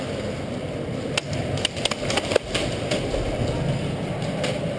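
Scattered sharp clicks and cracks of an airsoft skirmish in an indoor arena: airsoft gun shots and BBs striking plywood walls, a few at a time, over a steady hum.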